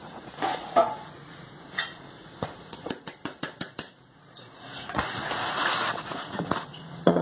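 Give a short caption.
Dry flour being tipped from a steel plate into a stainless steel bowl and stirred by hand: scattered clinks and taps of steel on steel.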